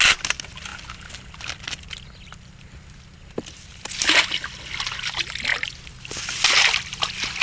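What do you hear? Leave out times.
Shallow floodwater sloshing and splashing as a wire-mesh fish trap is worked in the water.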